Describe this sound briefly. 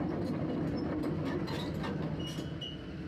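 Sumitomo SH220LC-3 excavator's diesel engine idling steadily.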